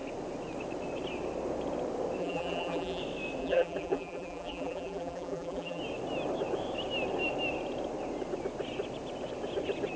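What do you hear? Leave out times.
Hooded merganser ducklings peeping inside a nest box, high chirps in quick runs throughout, over a steady low rapid pulsing.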